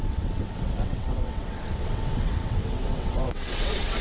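Busy airport ambience: a low rumble with background voices and a steady faint hum. It cuts off abruptly about three and a half seconds in and gives way to noisier curbside sound with a few clicks.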